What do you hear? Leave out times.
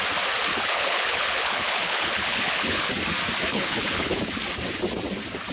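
Shallow rocky forest stream rushing over stones in a steady hiss.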